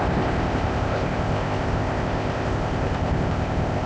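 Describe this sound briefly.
Heavy tow truck's diesel engine running steadily, a low even engine sound with no change in speed.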